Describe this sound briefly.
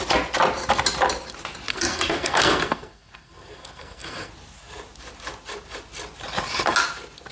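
Hand-tool and parts-handling noise on a scooter's fuel system: pliers on a spring hose clamp, rubber fuel hose and metal carburetor parts scraping, rubbing and clicking.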